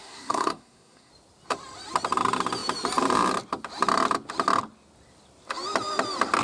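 Cordless drill/driver driving screws into timber in three runs: a short burst about half a second in, a long run of about three seconds, and another short run near the end, the motor's pitch wavering as it takes the load.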